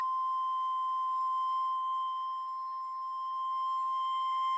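Wooden soprano (descant) recorder playing one long, steady high C.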